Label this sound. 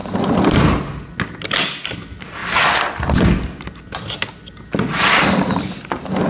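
footsteps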